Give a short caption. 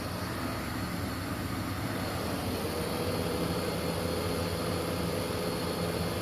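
Hoover WindTunnel V2 upright vacuum cleaner's suction motor starting up and running steadily at full speed.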